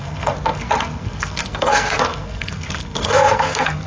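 A metal spoon stirring food in broth in a stainless steel pot: several sharp clinks against the pot, then two longer scraping, sloshing strokes through the liquid. A low steady hum runs underneath.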